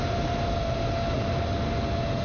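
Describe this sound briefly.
Electric motors of a 5-inch 6S FPV racing quadcopter whining at a steady high pitch, held near full throttle against a strong wind, with heavy wind rumble on the onboard camera's microphone.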